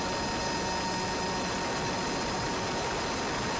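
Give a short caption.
100cc two-stroke kart engine heard from on board under heavy wind rush.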